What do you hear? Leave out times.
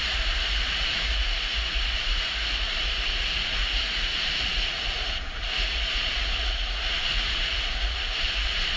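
Steady rushing of wind over a skier-carried action camera's microphone during a fast downhill run, with the hiss of skis on groomed snow and a deep buffeting rumble underneath.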